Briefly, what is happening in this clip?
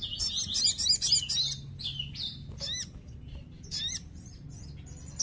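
Sogon (sogok ontong) bird singing: sharp high chirps and rapid, rattling trills in repeated bursts.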